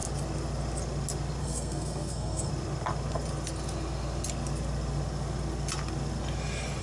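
Scattered light metallic clicks, about eight over the span, as a thin steel tool works in the pin chambers of a brass lock cylinder during disassembly, over a steady low hum.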